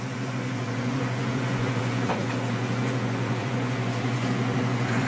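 A steady low electric motor hum, like a kitchen fan, over a pan of chicken stock, mushrooms and pearl onions simmering on the stove. A light clink comes about two seconds in.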